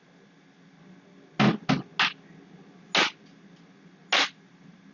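Five short dull thuds, three close together about one and a half seconds in, then two more spaced about a second apart: a dull noise that the speaker puts down to the wind.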